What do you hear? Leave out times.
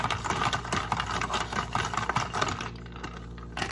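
Ice cubes clinking and rattling in a cup as a drink is stirred with a straw.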